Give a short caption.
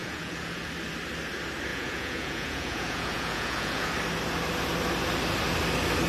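Granite block-cutting machine's large water-cooled circular saw blade running through a granite block: a steady, loud hiss over a low motor hum.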